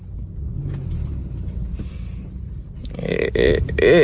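Low, steady engine rumble of a Suzuki Swift idling, heard from inside the cabin. About three seconds in, a louder voice-like sound begins over it.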